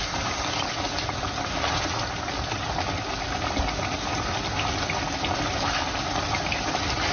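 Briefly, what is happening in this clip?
Chicken korma masala with yogurt and onions bubbling and sizzling in a pot as it is fried down until the oil separates. A wooden spoon stirs it, with a few short knocks against the pot.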